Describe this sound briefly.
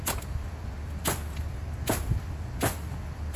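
Machete chopping into palm frond stalks.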